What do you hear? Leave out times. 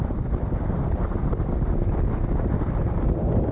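Steady wind rushing over the microphone of a cage-mounted camera on a moving side-by-side UTV, with the vehicle's running noise underneath.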